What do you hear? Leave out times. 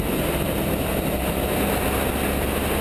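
BMW F650GS motorcycle engine running at a steady cruise, with wind and road noise.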